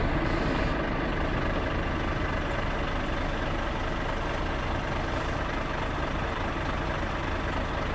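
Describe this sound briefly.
Lorry running, a steady heavy engine and road noise.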